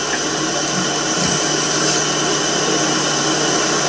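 Steady, even background hiss with a faint low hum underneath.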